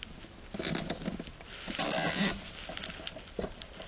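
A nylon zip tie being pulled tight, with a short ratcheting zip about two seconds in. Fainter clicks and handling of the plastic funnel come just before it.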